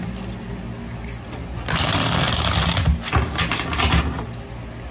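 Deck of tarot cards being shuffled by hand: after a quiet start, a rapid flutter of cards lasting about a second, followed by a few sharp clicks as the cards knock together.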